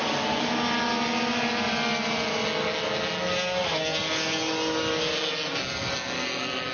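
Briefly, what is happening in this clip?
Several two-stroke racing scooter engines, classic smallframe Vespas and Lambrettas, screaming at high revs as a pack goes by. Their notes overlap and rise and fall with throttle and gear changes.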